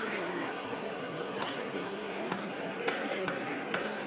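Fencing blades clashing: about five sharp metallic clicks spread over three seconds, over the steady murmur of a crowded hall.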